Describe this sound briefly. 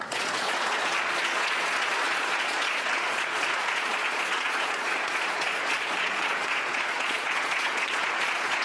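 Audience applauding.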